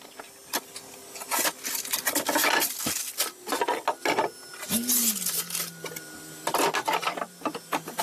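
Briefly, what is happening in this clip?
Scattered knocks, clatter and scraping of tools and materials being handled inside a fibreglass boat hull.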